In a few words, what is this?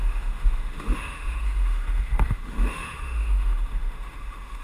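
dirt bike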